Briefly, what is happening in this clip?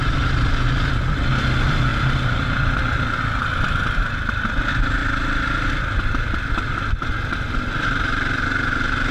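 KTM enduro motorcycle engine running steadily under way, with some short changes in pitch as the throttle is worked, and wind noise on the camera microphone.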